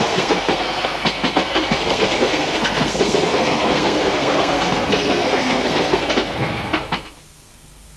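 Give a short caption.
Electric Underground train passing at track level: wheels click over the rail joints in a quickening rhythm as it comes close.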